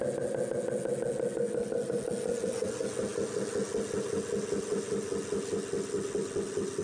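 Speaker driven directly by a bicycle-wheel AC generator, rare-earth magnets on the rim sweeping past a hand-wound coil, giving a loud, rapidly pulsing buzz. Each magnet passing makes one pulse, so the pitch follows the wheel's speed; it drifts slightly lower as the wheel turns a little slower.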